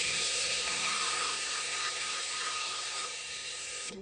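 Electric angle grinder grinding down a small metal post on a headlight bucket. The motor's pitch rises as it comes up to speed, then holds steady while the disc works the metal, and it cuts off about four seconds in.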